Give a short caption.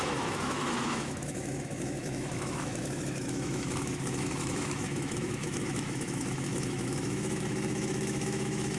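Drag-racing engines idling loudly and steadily as the cars creep toward the starting line.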